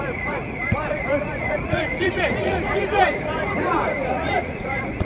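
Many voices shouting and calling over one another at a soccer match in play, with a steady high-pitched tone underneath that stops near the end.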